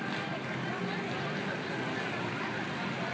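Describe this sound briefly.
Four-stroke youth motocross dirt bikes racing on a dirt track, their engines running steadily over continuous crowd chatter.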